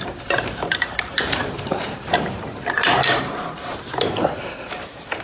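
A heavy electric induction motor, with its mounting bolts, being set down and shifted on a wooden mount block: scattered knocks, clunks and scrapes, with two louder knocks a little past two and a half seconds in.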